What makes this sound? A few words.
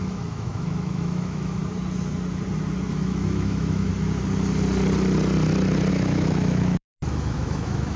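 vehicle engine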